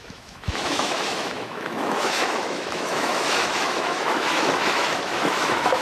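Inflatable dinghy being dragged on a rope across a pebble beach: a steady, grainy scraping and crunching of the hull and footsteps over the stones, starting suddenly about half a second in.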